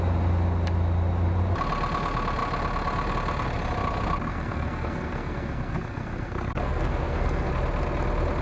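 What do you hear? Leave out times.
Off-road 4x4 engines running and revving in mud, the sound changing abruptly several times as one vehicle gives way to the next.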